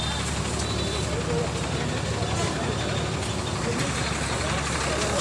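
A large vehicle's engine running steadily as a continuous low rumble, with the murmur of a crowd's voices over it.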